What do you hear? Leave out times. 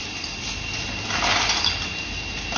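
Rummaging on the low shelf under a stainless steel counter to fetch ice in a plastic bag: several short bursts of rustling and scraping, over a faint steady high whine.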